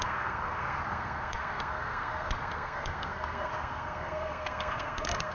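Irregular sharp metallic clicks of a ratchet and torque wrench as the input shaft retaining collar bolts on an NV4500 transmission are run down and torqued to 22 foot-pounds, over steady shop background noise.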